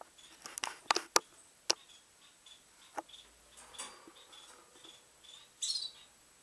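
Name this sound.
canary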